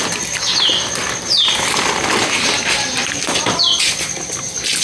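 Small caged birds giving about five short chirps that drop in pitch, spaced irregularly. A steady high-pitched whine runs underneath, with a few light knocks.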